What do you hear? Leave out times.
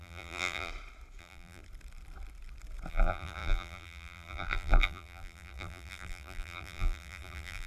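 Wind noise on a pole-mounted GoPro Hero3's microphone, a steady low rumble, with a snowboard hissing and scraping over snow in a series of swishes as it turns.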